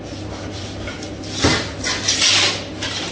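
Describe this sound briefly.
Wooden rolling pin rolling out pastry dough on parchment paper.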